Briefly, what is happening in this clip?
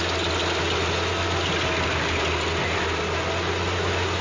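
850 hp Albach Diamant 2000 mobile wood chipper running loud and steady, its engine and chipper drum under power.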